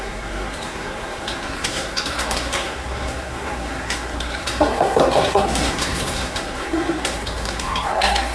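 Handling noise from a sneaker being turned and flexed in the hands: scattered light clicks and rubbing, with a quick rattling run of clicks about four and a half seconds in.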